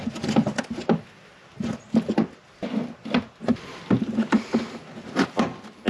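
Phillips screwdriver working screws and plastic press-in clips out of a plastic wheel-well liner: irregular clicks, taps and scrapes of metal on plastic.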